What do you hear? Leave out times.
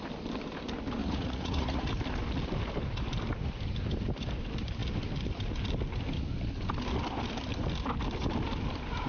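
Wind rushing over an action camera's microphone while a mountain bike rolls fast down a dirt and gravel trail. The tyres crunch on gravel and the bike rattles over bumps in frequent short clatters.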